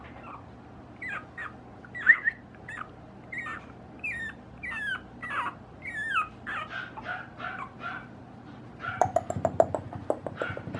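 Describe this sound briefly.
Five-week-old puppy whimpering in a long series of short, high whines that slide down in pitch.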